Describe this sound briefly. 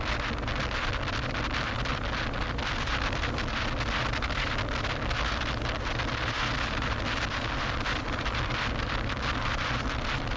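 Steady tyre and wind noise from a car cruising on a freeway, with wind rushing over the microphone.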